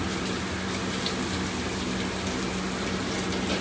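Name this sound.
wok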